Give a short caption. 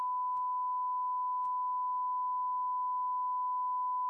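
Steady, unbroken 1 kHz test tone: the line-up reference tone a TV station broadcasts with its colour bars after sign-off.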